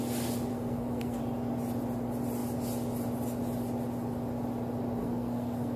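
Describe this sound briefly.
A steady low mechanical or electrical hum at an even level, with a couple of faint, brief soft hisses over it.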